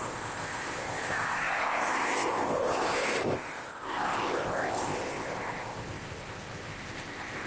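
Rushing noise of wind on the microphone and passing road traffic, swelling and fading twice, with a sharp click about three and a half seconds in as the van door opens.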